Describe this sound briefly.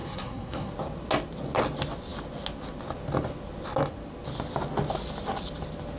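A sheet of paper being folded by hand on a desk: faint rustling and sliding of paper with a few short sharp taps as the fold is pressed into a crease.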